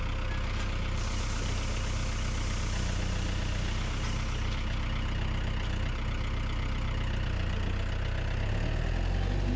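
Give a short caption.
Tractor engine running under load, its speed rising and falling in steps.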